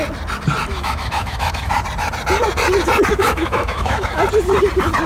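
Labrador retriever panting in quick, rhythmic breaths, out of breath from running. A single sharp knock sounds near the end.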